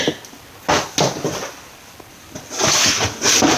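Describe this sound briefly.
Cardboard product boxes being handled and put down: several separate knocks and rustles.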